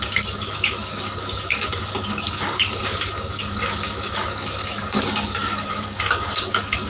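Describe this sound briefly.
Onion pakoras in gram-flour batter deep-frying in hot oil in a kadhai: a steady sizzle with frequent crackles and pops.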